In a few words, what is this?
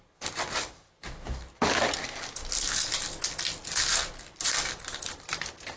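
card pack wrapper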